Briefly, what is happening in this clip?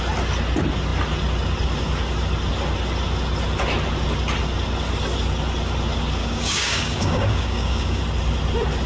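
Cardboard boxes of small appliances being handled at a trailer's rear: three sharp knocks of boxes set down or bumped.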